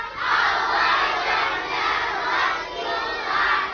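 A large crowd of children shouting together in repeated swells, many voices at once.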